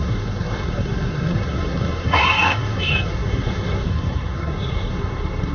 Soundscapes > Urban
AMB CITY INDIA BENGALORE Ride in TukTuk 3 (48 24)12.2024
CAR, CITY, HORN, INDIA, STREET, TRAFFIC, TUKTUK, URBAN